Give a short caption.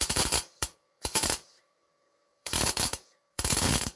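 MIG welder tack-welding a new steel floor pan in place.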